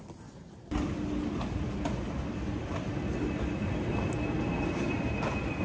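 A second of quiet indoor room tone, then loud city street noise starts suddenly about a second in: a heavy traffic rumble with a faint steady whine running through it.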